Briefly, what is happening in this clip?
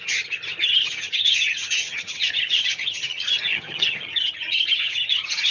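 A flock of lutino and albino budgerigars chattering and chirping without a break while feeding together on millet.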